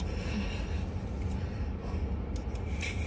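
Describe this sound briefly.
A person breathing hard after a run, a few sharp breaths standing out, over a steady low rumble.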